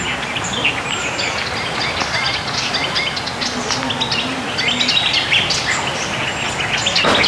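Many birds chirping and calling at once, a busy chorus of short, high chirps and quick whistles, with a brief louder burst of noise near the end.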